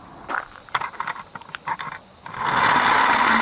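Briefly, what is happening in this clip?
Plastic toy ambulances being handled and knocking against each other in a cardboard box: sharp clicks and rattles, with a steady high insect drone underneath.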